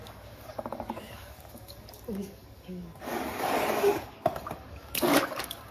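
Water splashing and sloshing in a plastic tub as hands grab at live eels, with a longer splash about halfway through and a short sharp one near the end.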